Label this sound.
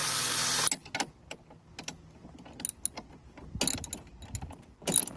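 drill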